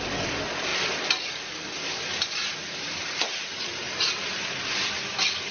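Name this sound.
stir-frying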